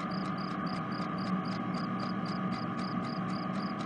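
Night-time cricket ambience: a cricket chirping steadily, about four high chirps a second, over a faint steady hum.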